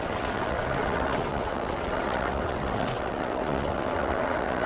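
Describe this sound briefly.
Steady wind rush and road noise from a Honda CB500X motorcycle on the move, picked up by a helmet-mounted camera.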